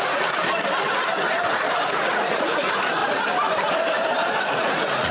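Studio audience and panelists laughing steadily, mixed with indistinct overlapping talk.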